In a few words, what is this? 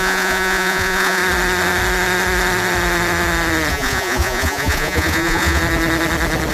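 hammer drill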